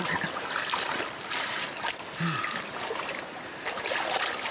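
Hands splashing and squelching in shallow muddy water while grabbing fish, with irregular wet slaps.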